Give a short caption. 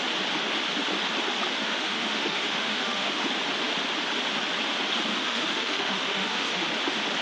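Small rocky brook running over and between rocks: a steady rush of water.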